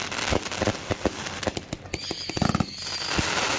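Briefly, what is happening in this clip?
Black Scorpion Go Maniac 27-shot 500 g firework cake firing: rapid crackling and sharp pops of bursting stars and shots in quick succession.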